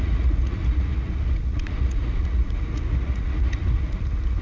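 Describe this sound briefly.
Wind buffeting the microphone of a handlebar-mounted action camera on a fast bicycle descent: a steady, heavy low rumble with small scattered clicks.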